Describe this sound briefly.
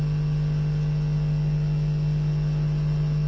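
A steady low hum: one unchanging low tone with faint higher overtones, holding at a constant level throughout.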